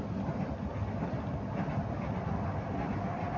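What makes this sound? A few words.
light rail train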